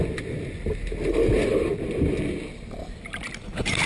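Muffled underwater swishing as a diver wipes a boat hull by gloved hand, swelling and fading in waves. Near the end, splashes and clicks as the camera breaks the water's surface.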